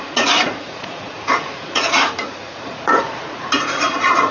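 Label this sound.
spatula in pan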